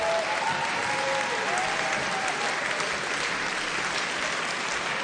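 Large audience applauding and laughing, a few voices calling out in the first two seconds.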